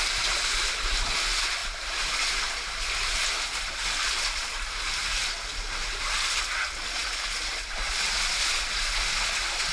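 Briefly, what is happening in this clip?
Continuous rushing and splashing noise on a body-worn camera's microphone as its wearer moves through muddy water.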